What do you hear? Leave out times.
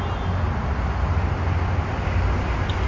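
Steady low rumble of motor-vehicle noise, as from traffic or an idling engine.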